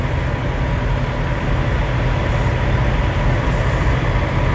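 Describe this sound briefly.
Idling diesel semi-truck engines, a steady low rumble and hum.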